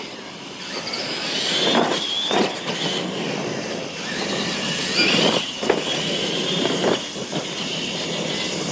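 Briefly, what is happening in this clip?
Radio-controlled monster trucks racing, their electric motors and gears whining high, rising and falling with the throttle. Several knocks come as the trucks hit and land off the ramps.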